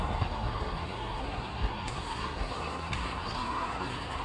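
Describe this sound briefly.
Bicycle being ridden: steady wind and road rumble on a chest-mounted camera's microphone, with a few faint clicks and creaks from the bike.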